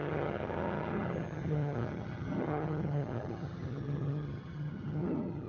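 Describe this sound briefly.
1992 Dodge Stealth Twin Turbo's 3.0-litre V6 at wide-open throttle on a chassis dyno, pulling high in the rev range (about 7,300 rpm) on wastegate-spring boost, its pitch climbing slowly.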